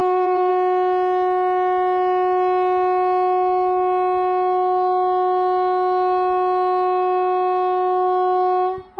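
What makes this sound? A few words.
train horn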